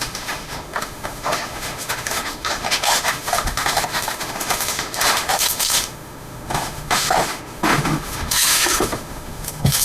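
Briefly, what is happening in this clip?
Trading card packaging being opened by hand: paper and wrapper tearing and crinkling in scattered bursts.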